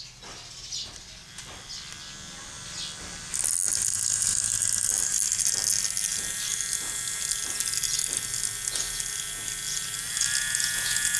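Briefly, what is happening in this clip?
A tattoo machine's small electric motor, run from an adjustable DC power module.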